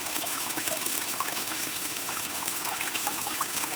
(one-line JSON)
{"title": "Rixensart, Belgique - Small stream", "date": "2019-01-20 13:00:00", "description": "Into the Rixensart forest, sound of a small stream during the noiseless winter.", "latitude": "50.72", "longitude": "4.55", "altitude": "90", "timezone": "Europe/Brussels"}